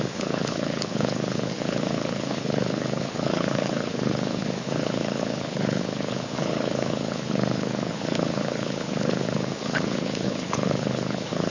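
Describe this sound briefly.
Cat purring, a steady, continuous purr that runs on without a break.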